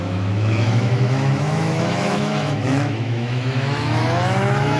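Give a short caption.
Engines of several demolition derby cars revving at once, their pitches rising and falling constantly and overlapping as the cars drive around the dirt arena.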